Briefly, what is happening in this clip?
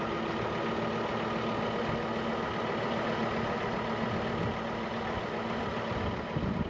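John Deere 5075M tractor's four-cylinder diesel engine idling steadily.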